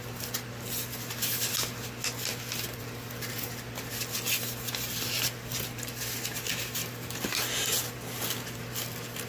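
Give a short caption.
Paper envelope, invoice and novelty banknotes being handled: irregular rustling, crinkling and light clicks of paper, over a steady low hum.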